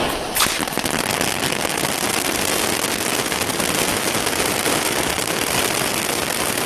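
Bus-shaped novelty firecracker fountain going off: a rushing hiss as it catches, then steady, dense crackling as it sprays sparks and crackling stars.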